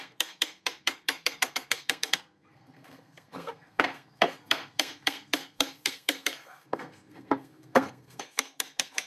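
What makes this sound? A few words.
hammer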